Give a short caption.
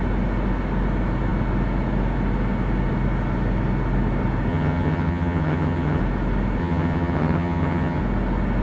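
Steady low drone and road noise inside a Mercedes-Benz truck cab as the truck drives.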